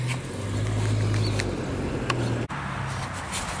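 A low steady hum, like a motor running nearby, under faint outdoor background noise and a few light clicks; it breaks off abruptly about two-thirds of the way in.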